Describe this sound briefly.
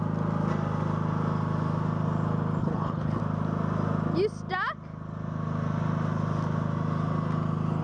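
Unmodified riding lawn tractor with a hydrostatic transmission, its engine running steadily under load as it drives through deep mud ruts.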